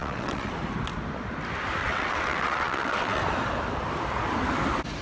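Street traffic: a car passes close by, its tyre and engine noise swelling to a peak about three seconds in and then fading, over a steady rumble of traffic.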